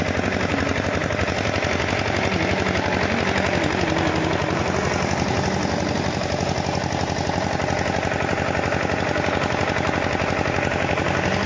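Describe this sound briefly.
Air compressor running steadily: a fast, even mechanical pulse at a constant level.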